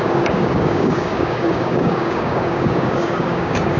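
Toyota Tundra engine idling with its catalytic converters cut out, a steady running hum, with wind on the microphone.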